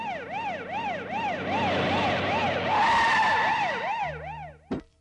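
Police car siren wailing rapidly up and down, about two sweeps a second, over the engine of a white Hindustan Ambassador with a red beacon as it pulls up. The siren cuts off just before four and a half seconds in, followed by a single sharp knock.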